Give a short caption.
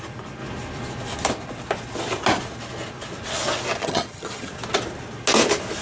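Cardboard box being handled and worked on by hand: scattered sharp knocks, taps and scrapes of cardboard, irregular and spread throughout.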